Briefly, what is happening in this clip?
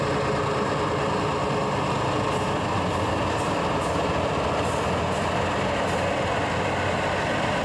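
Diesel engine of a Tatra 813 8x8 trial truck running under load as it crawls over steep sand, its note shifting up and down with the throttle.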